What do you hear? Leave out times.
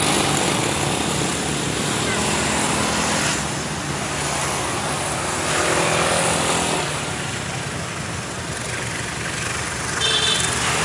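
Double-headed CC201 and BB303 diesel locomotives running as the train approaches from a distance: a steady low engine drone.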